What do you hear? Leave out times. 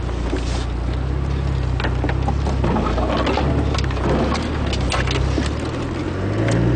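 Land Rover Discovery's four-cylinder Tdi turbodiesel running at low revs, heard from inside the cabin as it drives over a rough track, with repeated knocks and rattles as the vehicle jolts over ruts.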